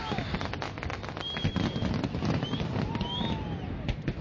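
Aerial fireworks display crackling and banging, a rapid run of sharp cracks over a constant rumble. A few short whistling tones rise and fall above it.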